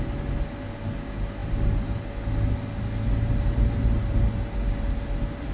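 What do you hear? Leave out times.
Inside a car's cabin while driving slowly on snow-covered streets: a steady low rumble of engine and tyres.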